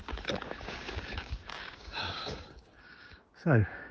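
Footsteps crunching irregularly on the loose rock and gravel of a rocky trail, with a hiker's breathing.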